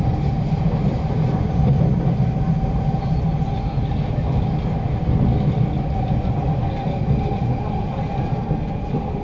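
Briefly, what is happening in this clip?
Passenger-cab interior of a Kawasaki–CRRC Sifang C151A metro train running at speed.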